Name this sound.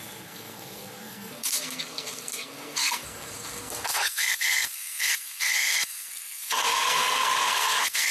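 welder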